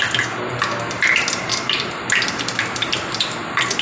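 Cumin seeds sizzling in hot oil, with irregular crackles and pops over a steady hiss.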